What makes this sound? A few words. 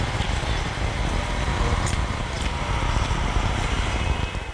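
traffic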